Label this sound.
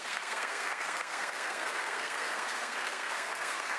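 applause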